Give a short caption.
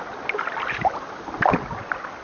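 Canoe paddle strokes in river water: irregular swishes and splashes as the blade digs in and pulls, with water dripping and many small sharp taps between strokes.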